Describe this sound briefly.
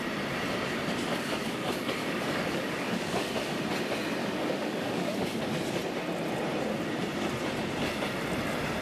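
Colas Rail class 56 diesel locomotive passing at the head of a fuel tank train.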